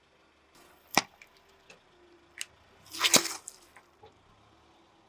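Plastic toy bubble-solution bottles crushed under a car tyre: a sharp crack about half a second in, a few small crackles, then a louder burst with a splash of liquid spraying out around three seconds in.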